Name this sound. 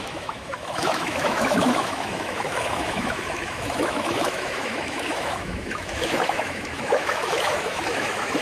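lake waves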